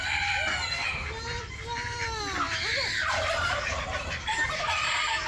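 Domestic fowl calling over one another, with one long call that rises and falls about one and a half seconds in.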